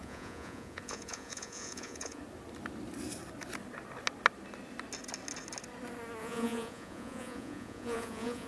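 Honeybees buzzing steadily around a hive entrance, with a louder buzz that wavers in pitch about six seconds in and again near the end, as a bee flies close. A couple of sharp clicks come a little past four seconds in.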